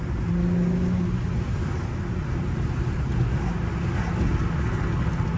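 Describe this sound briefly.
Infiniti G37 sedan's VQ37 V6 with its muffler deleted, heard from inside the cabin while cruising: a steady, solid exhaust tone over tyre and road noise.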